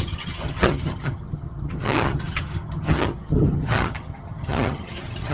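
An old mast rigging rod is pushed along inside a carbon fiber lacing tube, scraping and knocking. Short crunches of steps on gravel come about once a second.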